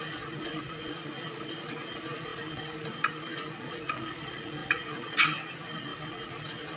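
Kitchen scissors cutting through a crisp whole fried chicken held with metal tongs: a few sharp snips and clacks of blades and tongs, the loudest a little past the middle, over a steady low hum.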